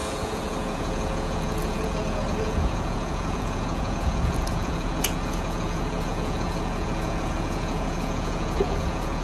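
Crane truck's diesel engine running steadily, powering the hydraulic crane as it lowers a boat hanging in slings. A single sharp click about four and a half seconds in.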